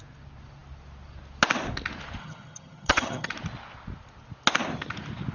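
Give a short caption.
A shot-timer beep.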